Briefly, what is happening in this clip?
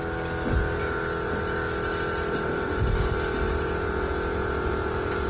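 Steady hum of several even tones, with scattered light clicks and a few low knocks from handling a wire bird cage and fitting its fiber spokes.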